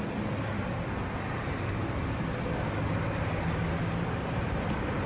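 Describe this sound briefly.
Steady low hum of nearby car engines and road traffic.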